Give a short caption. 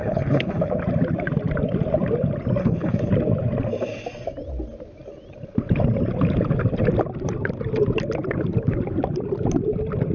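Underwater bubbling and water rush picked up by a diver's camera.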